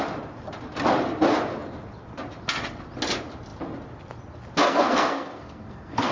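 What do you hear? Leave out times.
Scraping and clattering as a motorcycle is rolled off the metal base of its shipping crate.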